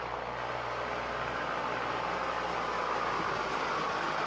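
A small boxy passenger vehicle approaching up a narrow lane, its motor running with a steady low hum and growing louder as it draws near about three seconds in.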